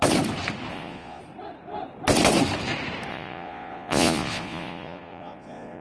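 Rifle fire on a shooting range: three sharp shots about two seconds apart, each followed by a long echoing tail.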